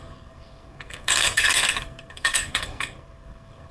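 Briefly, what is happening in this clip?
Steel parts of a restored combination hatchet-saw-chisel scraping and clicking as it is handled.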